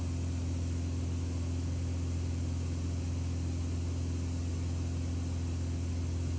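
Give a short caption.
Single-engine piston airplane in cruise, heard from inside the cabin: a steady, unchanging engine and propeller drone with a strong low hum.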